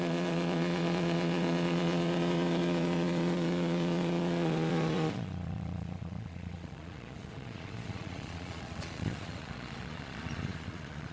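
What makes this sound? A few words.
UTV engine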